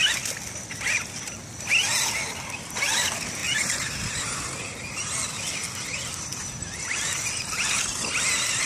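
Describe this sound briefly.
Electric drive motors and gearing of two radio-controlled crawler trucks, an Axial Wraith and an Axial SCX10, whining as they drive through mud, the pitch rising and falling with the throttle.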